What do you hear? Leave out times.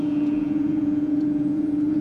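Steady hum inside a Boeing 777-200's passenger cabin on the ground before takeoff: one constant low tone over an even hiss.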